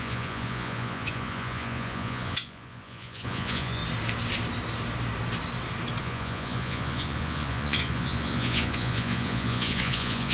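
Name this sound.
fork parts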